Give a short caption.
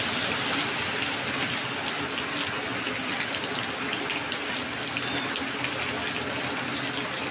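Heavy rain falling steadily on a wet road and a parked car, with motorbikes and cars passing through the water.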